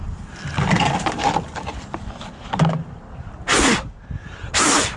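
Rustling and light knocks of handling, then two short, sharp bursts of hissing air about a second apart.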